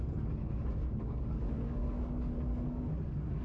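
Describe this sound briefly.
Rally car engine running hard on a gravel road, with heavy rumble and tyre-on-gravel noise, heard from inside the cabin. The engine note rises gradually.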